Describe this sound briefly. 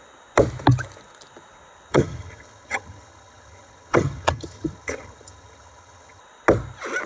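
Tuatahi camp axe on a beech racing handle chopping into a redgum log.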